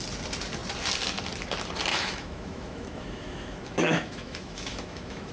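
Thin Bible pages being leafed through and rustled, a run of crinkly paper noises over the first two seconds or so, followed by one short, loud burst about four seconds in.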